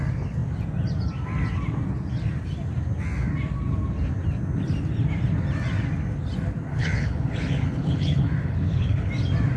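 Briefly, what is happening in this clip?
Many short bird calls over a low steady rumble.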